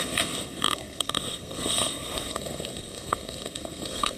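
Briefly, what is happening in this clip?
Footsteps of a hiker walking on a wet dirt trail.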